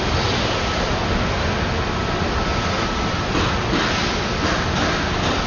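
Car assembly line din: a steady mechanical rumble and hum of the line, with several short hissing bursts in the second half.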